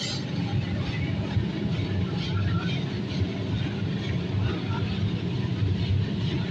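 Brick forge furnace with forced-air blower running, a steady low rumble. A brief high hiss comes at the very start.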